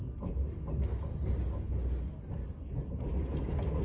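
Alstom Citadis light rail tram running on street track, heard from inside the car: a steady low rumble of wheels on rail, with a few light clicks and rattles.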